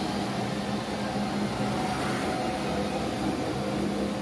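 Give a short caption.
MTR M-train electric multiple unit running past at low speed.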